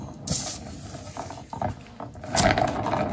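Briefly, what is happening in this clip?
Turntable spinning a round paint-pour board, its bearing giving a steady rolling rumble.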